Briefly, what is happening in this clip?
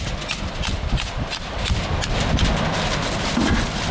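A knife cracking the shell of a mud crab.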